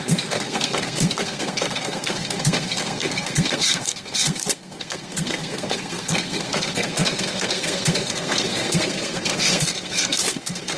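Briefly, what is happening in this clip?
Majestic hit-and-miss engine running: a rapid clatter of clicks from its valve gear and mechanism.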